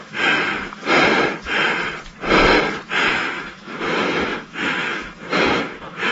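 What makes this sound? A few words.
breathing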